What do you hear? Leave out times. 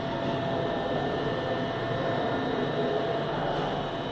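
Steady background room noise with a faint steady hum, broken by a few light clicks.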